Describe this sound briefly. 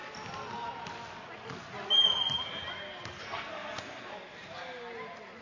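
A basketball bouncing on a hardwood gym floor among the voices of children and spectators in a large hall.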